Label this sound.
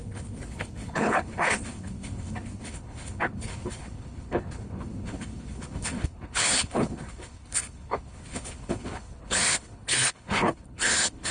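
drill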